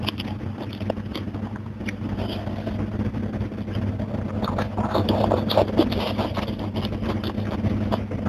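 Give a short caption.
Close-up eating sounds: wet chewing and crunching of crisp fried fish and raw vegetables such as water spinach stalks, with many small mouth and finger clicks, over a steady low hum.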